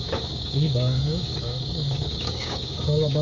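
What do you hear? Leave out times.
Steady high-pitched insect trilling, like crickets, throughout.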